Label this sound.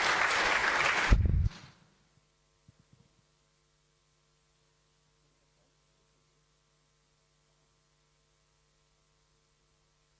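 applause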